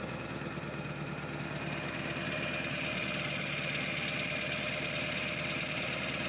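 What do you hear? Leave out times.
2002 Ford 7.3-litre Powerstroke V8 turbo-diesel idling with a lope soon after a cold start, heard at the tailpipe of its 4-inch turbo-back MBRP exhaust.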